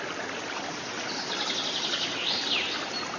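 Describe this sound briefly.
Steady rushing sound of a flowing stream.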